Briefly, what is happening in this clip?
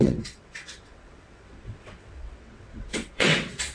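Hand staple gun loaded with 6 mm staples, firing through canvas into a wooden stretcher bar: a few sharp snaps.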